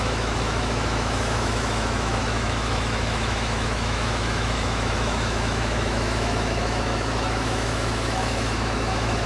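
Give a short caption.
Fire truck engine running at a steady speed with a constant low hum, driving its pump to feed the fire hoses.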